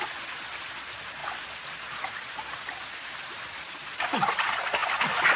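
A shallow river running steadily over rocks. About three-quarters of the way through, loud, choppy splashing starts as people move quickly through the water.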